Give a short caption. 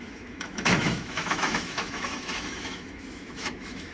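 Drum unit of a Sharp AR-6023N copier being unlatched and slid out of its slot.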